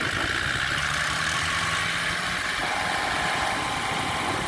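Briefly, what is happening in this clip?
Tractor diesel engines running under load as a Farmtrac 60 tows a mud-stuck Mahindra 575 DI tractor on a chain.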